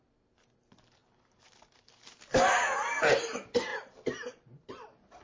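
A man coughing: one loud, harsh cough about two seconds in, then a run of shorter coughs that trail off.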